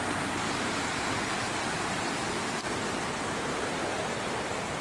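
Fast-flowing floodwater rushing and churning, a loud, steady wash of noise.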